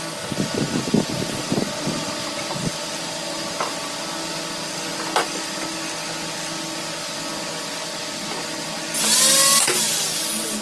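Pneumatic nail gun firing into wood: a sharp crack with a short burst of air hiss near the end. Before it, light knocks from wooden pieces being handled and one sharp click, over a steady workshop hum.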